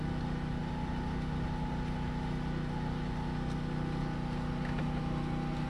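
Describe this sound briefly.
An engine or motor running steadily at a constant pitch, a low even hum with no change in speed.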